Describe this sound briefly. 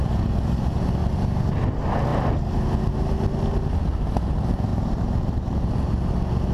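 Motorcycle engine running at road speed, heard from on the bike, with wind noise on the microphone; the engine note changes pitch a few times as the speed changes.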